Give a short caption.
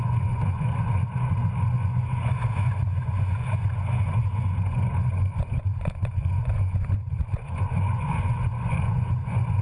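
Steady rush of wind and road rumble on a bicycle-mounted camera's microphone as the bike rolls along a paved trail, loud and unbroken, with a deep low rumble underneath.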